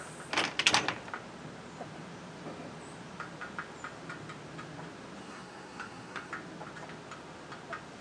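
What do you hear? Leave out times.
Footsteps on a wooden porch deck and a door being opened and shut, heard as scattered knocks.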